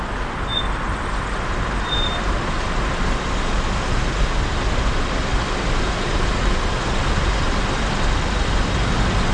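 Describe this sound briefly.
Steady traffic noise around a car stopped in a queue of city traffic, with engine and road rumble.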